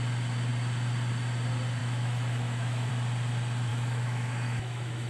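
Steady low hum with a constant hiss, like a running fan or motor, dipping slightly in level shortly before the end.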